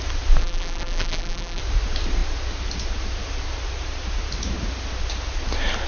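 A few faint, scattered computer mouse clicks over a steady low hum.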